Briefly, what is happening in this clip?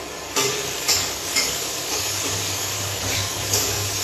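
Metal spatula scraping and knocking against an aluminium kadhai as cooked soya chunks are stirred.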